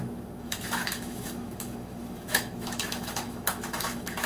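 Baseball trading cards being flipped through and handled by hand: light clicks and snaps of card against card, coming at uneven intervals.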